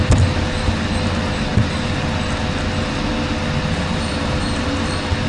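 A few computer-keyboard key clicks in the first half-second as a password is typed, then a single click about one and a half seconds in. Underneath is a steady low background rumble with a faint constant tone.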